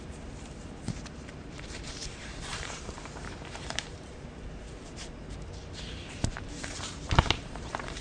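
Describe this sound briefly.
Paper pages being flipped.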